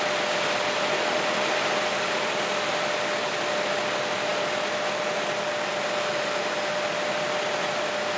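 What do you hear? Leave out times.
Helicopter cabin noise in steady flight: an even rush of rotor and engine noise with a constant whine running through it.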